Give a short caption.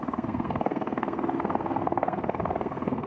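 Helicopter hovering overhead: a steady, rapid beating of its rotor that holds an even level.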